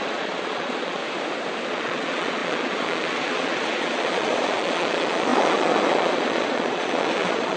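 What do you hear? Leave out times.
Ocean surf washing onto a beach.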